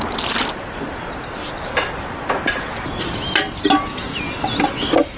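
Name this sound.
pouring water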